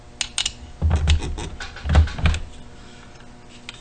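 Hard plastic RC truck parts (the front skid plate and bulkhead assembly) clicking and knocking as they are handled and pressed together. Scattered light clicks, with a few duller knocks a second or two in.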